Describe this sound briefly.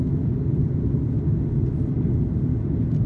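Steady low rumble of airliner cabin noise in an Airbus A330-300 in descent: engine and airflow noise heard through the fuselage.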